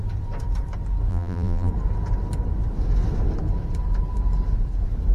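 Airbus A320neo jet engines at take-off thrust, heard from behind the runway end: a loud, deep, steady rumble with a steady high whine over it, and scattered sharp ticks through the middle of the blast.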